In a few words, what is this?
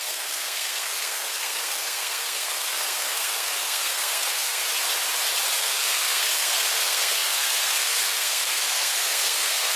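rain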